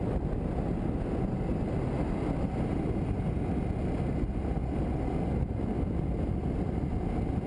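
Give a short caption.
Motorcycle engine running at a steady cruising speed, with wind rushing over the GoPro's microphone, a dense even rumble that does not change.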